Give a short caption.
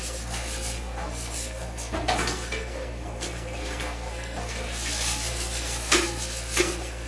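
A toilet bowl being scrubbed by hand with a scrubber.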